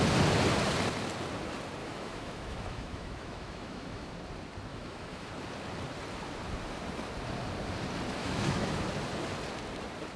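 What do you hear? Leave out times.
Ocean surf washing over a shallow beach, with wind.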